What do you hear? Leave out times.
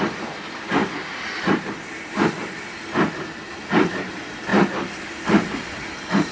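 Two steam locomotives, an Ivatt 2MT tank engine and a Riddles Standard Class 2, double-heading.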